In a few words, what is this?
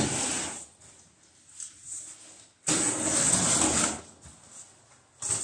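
packing tape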